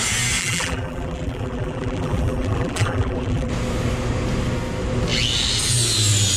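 Air-powered die grinder grinding welded-over holes smooth on a steel truck firewall: a rasping metal-on-abrasive noise with a thin whine. About five seconds in, a new whine starts and slowly drops in pitch as the tool loads up.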